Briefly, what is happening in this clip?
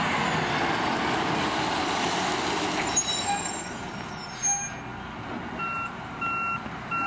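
Garbage truck working: engine running.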